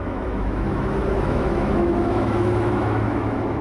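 A low rumble that builds to its loudest about two to three seconds in and then eases off.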